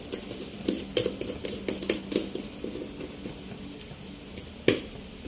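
Screw lid being twisted onto a glass jar of salt: a run of small clicks and scrapes, then one sharper click near the end as the lid is closed.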